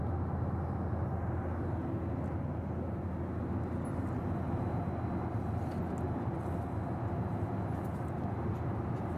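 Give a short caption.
Steady cabin noise of a Boeing 737-800 in flight: an even rush of airflow and engine noise heard inside the cabin, with a few faint clicks.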